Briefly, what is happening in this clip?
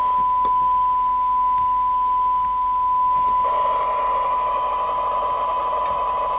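A steady 1 kHz test tone with hiss from the FM CB radio's loudspeaker, a weak signal-generator signal being received during receiver sensitivity alignment. The tone and hiss cut out and come back several times.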